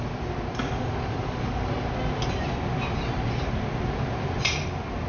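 Ceramic ramekins and a metal spatula clinking against a metal baking tray and a ceramic plate as the baked gratins are moved onto plates. There are a few sharp clinks, the loudest near the end, over a steady low hum.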